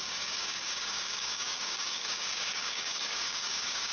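Lean ground beef sizzling steadily in a preheated pan as it starts to brown.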